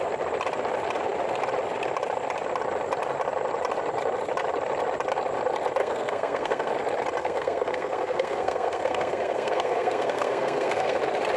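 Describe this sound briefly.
Plastic toy dump trucks' wheels rolling over dirt and gravel: a steady, continuous rattling crunch.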